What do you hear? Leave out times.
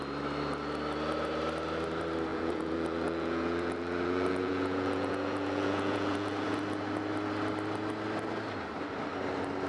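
BMW motorcycle engine running under way, with wind noise over the microphone.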